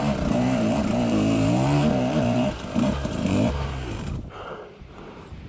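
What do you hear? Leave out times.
2018 KTM 150XCW's two-stroke single-cylinder engine revving up and down again and again.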